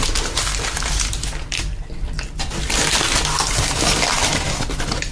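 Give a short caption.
Paper napkin crinkling and rustling as it is handled.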